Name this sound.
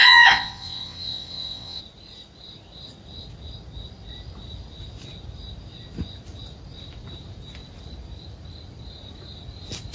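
rooster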